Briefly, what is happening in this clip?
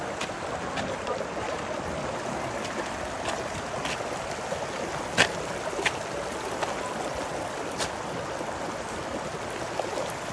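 Steady rushing of a nearby stream, with a few short sharp clicks scattered through it.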